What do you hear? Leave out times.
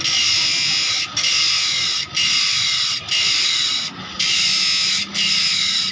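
Bench grinder's thin wheel sharpening a handsaw's teeth one at a time: a high grinding rasp in quick, even strokes.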